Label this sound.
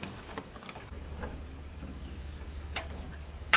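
chicken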